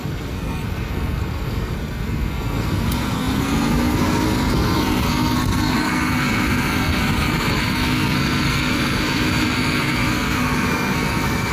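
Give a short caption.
Ford F450's Power Stroke diesel engine idling.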